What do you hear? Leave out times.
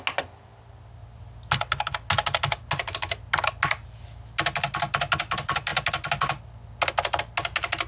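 Typing on a Razer Deathstalker V2 Pro keyboard with low-profile red linear optical switches. A few single keystrokes come first.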